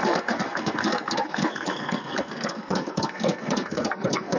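Arena crowd applauding: a fast, uneven run of sharp hand claps.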